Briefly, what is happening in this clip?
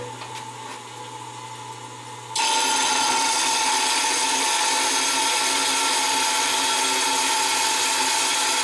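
Bench grinder running with a steady motor hum.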